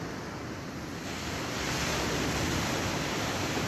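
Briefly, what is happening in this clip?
Small waves washing onto the shore, with wind buffeting the microphone.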